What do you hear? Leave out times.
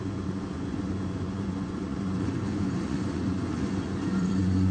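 Kubota DC60 combine harvester running steadily as it harvests rice, its diesel engine a continuous low drone that swells briefly a couple of times.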